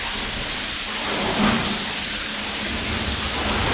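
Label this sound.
hiss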